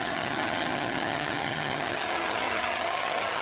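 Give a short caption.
Two drag cars, a white Dodge and a green fastback, run loud at the starting line.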